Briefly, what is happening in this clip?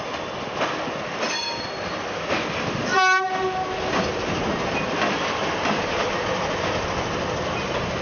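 Vietnam Railways D9E diesel-electric locomotive running close by, with short horn blasts over and over and its wheels clattering on the rails.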